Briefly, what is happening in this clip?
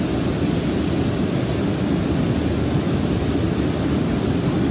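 Steady, even rush of flowing river water, with no breaks or strikes.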